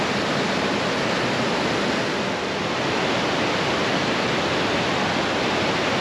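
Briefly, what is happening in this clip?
Niagara River rapids rushing.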